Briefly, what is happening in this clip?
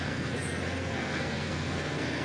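Altamont Corridor Express diesel commuter train passing through a grade crossing and moving away: a steady low diesel drone with rolling rumble that slowly eases.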